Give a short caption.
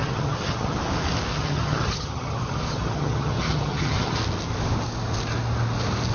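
Garden hose water jet hissing and spattering as a dog plays in the spray.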